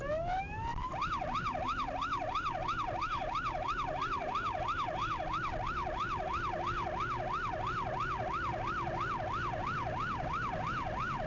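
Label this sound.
police siren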